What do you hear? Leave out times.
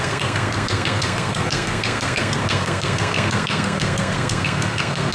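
Massage percussion.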